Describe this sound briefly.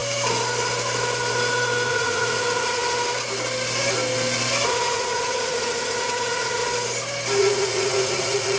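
Large bandsaw running steadily while its blade cuts a round bowl blank out of a bark-on ash half-log, the tone of the cut changing a few times as the log is turned around the circle.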